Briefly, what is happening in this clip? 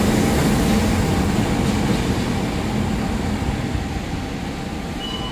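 KAI CC 206 diesel-electric locomotive passing close by.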